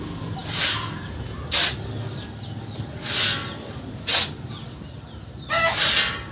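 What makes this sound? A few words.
shovel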